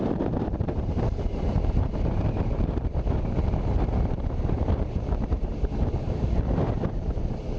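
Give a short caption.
Motorcycle ride heard from a helmet-mounted camera: heavy wind buffeting on the microphone, with the Suzuki V-Strom's V-twin engine running underneath.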